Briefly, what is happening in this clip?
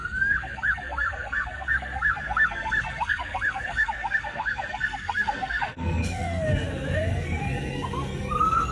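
Australian fire engine siren in wail mode, its pitch sweeping slowly up and down.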